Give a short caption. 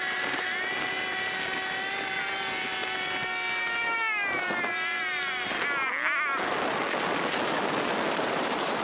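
Scooter engine and drivetrain running at road speed with a steady whine.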